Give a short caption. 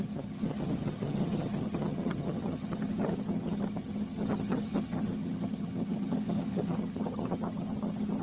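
Outboard engine of a small motorized outrigger boat running steadily under way, with wind rumbling on the microphone.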